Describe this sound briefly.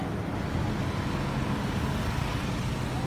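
Night street traffic with steady road noise and vehicle engines passing, one sliding down in pitch, over voices in a crowd.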